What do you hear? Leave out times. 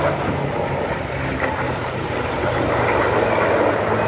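A formation of jet fighters and a propeller warbird flying past together, a steady rushing drone of jet engines with a low engine hum underneath.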